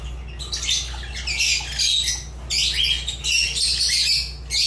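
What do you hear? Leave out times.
Fischer's lovebirds chattering with a near-continuous string of shrill, high-pitched chirps and squawks, over a steady low hum.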